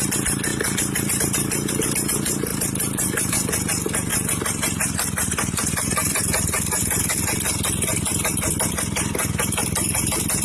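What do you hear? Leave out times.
Vespa scooter's small two-stroke single-cylinder engine idling, a fast, even run of firing pulses, its speed rising and falling slightly.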